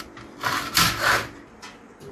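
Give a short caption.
Metallic clicks and rattles of a weld-mesh cage trap's wire door and frame being handled and adjusted.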